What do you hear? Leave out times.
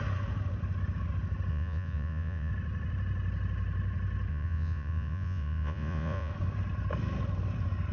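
ATV engine running hard under load as the quad's wheels churn through deep snow.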